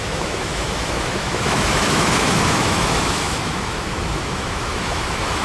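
Gentle ocean waves on a calm sea: a steady low wash of surf, with one wave breaking and hissing in about two seconds in, then fading away by the middle.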